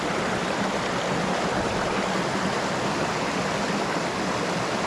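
A small rocky creek running steadily, water rushing over stones and little cascades.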